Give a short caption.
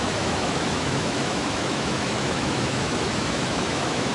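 A steady, even rushing noise that does not change, with no distinct events in it.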